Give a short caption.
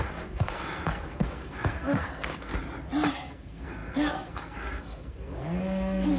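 Footsteps climbing trail steps, a run of light irregular scuffs and knocks.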